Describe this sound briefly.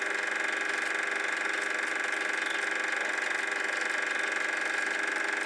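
Super 8 film projector running with a steady mechanical whir and a high whine.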